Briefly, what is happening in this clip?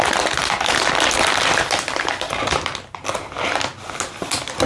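Plastic anti-static bag crinkling and rustling in a dense, irregular crackle as a graphics card is slid out of it by hand.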